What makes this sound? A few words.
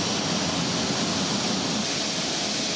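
jet engine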